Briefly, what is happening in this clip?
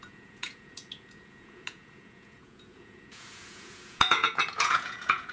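Wire balloon whisk whipping fresh cream in a glass bowl.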